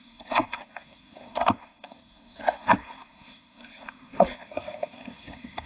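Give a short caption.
A carrot being peeled with a knife, faint scraping.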